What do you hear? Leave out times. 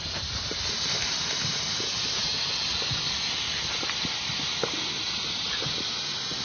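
Garlic sizzling in hot pork lard in an aluminium pot, with a steady frying hiss.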